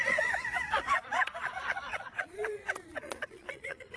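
A person laughing hard: a high, wavering giggle at first, then breaking into a quick run of short breathy bursts.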